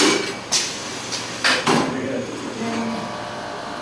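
A few sharp knocks and clatters as an FRC competition robot's deployment mechanism releases its minibot onto the scoring pole for it to climb, followed by a faint steady whine.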